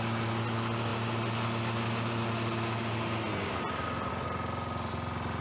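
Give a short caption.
Toro Timemaster lawn mower's Toro 1000 Series GTS single-cylinder petrol engine running steadily on a test run after a new blade brake clutch cable.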